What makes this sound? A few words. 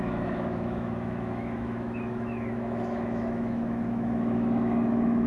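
engine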